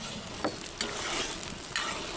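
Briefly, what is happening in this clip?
Meat frying and sizzling in hot fat in a cauldron, stirred with a metal ladle that clinks and scrapes against the pot, with sharp knife taps on a wooden cutting board in between.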